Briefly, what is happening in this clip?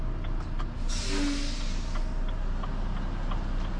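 Renault T High 520 truck's six-cylinder diesel engine running steadily.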